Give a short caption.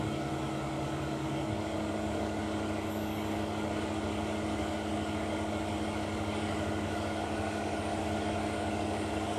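Milling machine spindle running steadily while a hand-ground T-type cutter mills a slot in a plastic part, a steady machine hum with several fixed tones.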